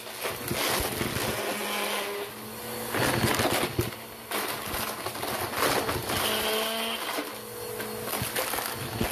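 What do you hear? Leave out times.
Bissell upright vacuum cleaner running on carpet as it sucks up plastic bottle caps and fake coins, which rattle and crunch through the nozzle.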